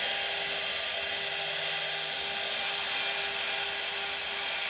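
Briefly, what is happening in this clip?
Spindles of a multi-head CNC router running with a steady whine while their carving bits cut floral relief into wooden panels, with a continuous rasping of wood being milled.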